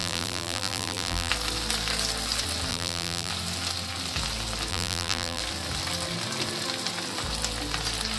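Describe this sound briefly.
Chopped okra hitting hot oil in a kadhai and frying.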